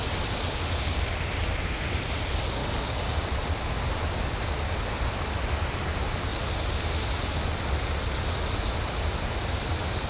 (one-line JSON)
{"title": "TaoMi River, 桃米里 Puli Township - the stream", "date": "2015-06-10 17:24:00", "description": "Next to the stream", "latitude": "23.94", "longitude": "120.92", "altitude": "488", "timezone": "Asia/Taipei"}